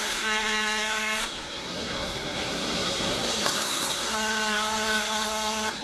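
Steady machine noise from workshop tool work, with an even-pitched tone in it. It dips briefly about one and a half seconds in and cuts off abruptly about six seconds in.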